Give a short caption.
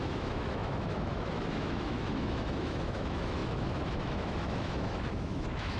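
Steady wind rush over the microphone of a motorcycle riding at road speed, with the 2021 Yamaha XSR900's running and tyre noise underneath.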